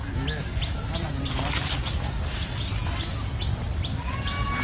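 Small birds chirping in short, sharp, scattered notes over a low background rumble, with a brief rustle a little under two seconds in.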